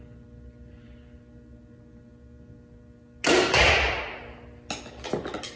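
A compound bow firing off a back-tension release, which goes off on steady pulling rather than on a trigger. There is a sudden sharp crack about three and a half seconds in, a second sharp hit a third of a second later that rings out over about a second, then a few lighter clicks.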